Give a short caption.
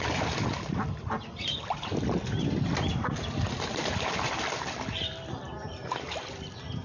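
A duck bathing in a shallow muddy puddle, splashing and flapping its wings in the water.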